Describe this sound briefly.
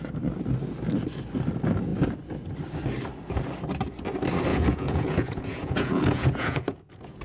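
Cardboard box and plastic packaging being handled and opened.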